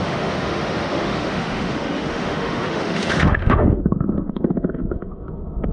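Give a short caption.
Steady rush of a small stream's flowing water.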